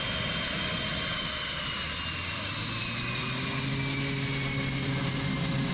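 Boeing F/A-18E Super Hornet's twin General Electric F414 turbofans whining at taxi power as the jet rolls past, the high whine sliding slowly down in pitch.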